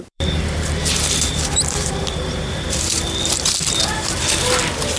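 Rustling and crackling as a cat moves through grass, with many short sharp clicks and a quick run of high chirps about two seconds in.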